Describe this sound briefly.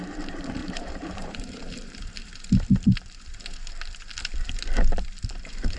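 Underwater ambience picked up by a camera in a waterproof housing during a breath-hold dive: a steady fine crackling.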